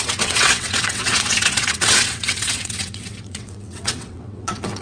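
Aluminum foil crumpled and folded tightly around a beet by hand, a dense crinkling that dies away after about two seconds, followed by a few faint clicks.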